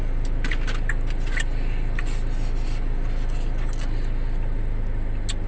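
Steady low hum of a car idling, heard from inside the cabin, with scattered light clicks and rattles of things being handled.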